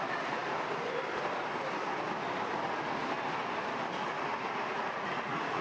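Model passenger train running along the track of a model railroad layout, a steady running noise without a break.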